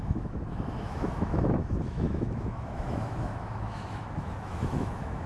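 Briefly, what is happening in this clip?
Wind rumbling on the microphone outdoors: a steady, uneven low rush with no clear tone in it.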